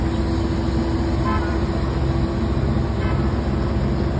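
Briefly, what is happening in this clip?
Outdoor unit of a Samsung DC inverter split air conditioner running steadily, its compressor and fan humming, while it is charged with R32 refrigerant.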